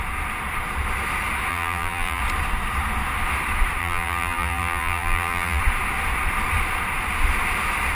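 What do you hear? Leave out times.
Mountain bike ridden fast over dirt trail.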